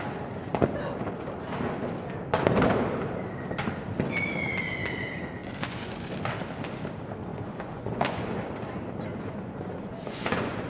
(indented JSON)
{
  "title": "Soldiner Str, Berlin, Germany - New Year's Eve fireworks",
  "date": "2013-01-01 00:15:00",
  "description": "Various fireworks exploding up close and in the distance. Recording is made from a balcony so there is some very quiet voices in the the background.",
  "latitude": "52.56",
  "longitude": "13.38",
  "altitude": "46",
  "timezone": "Europe/Berlin"
}